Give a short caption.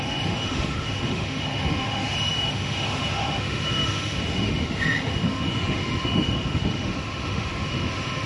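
Air blower running steadily with a high whine over a loud rush of air, blowing crop trash and chaff off a combine.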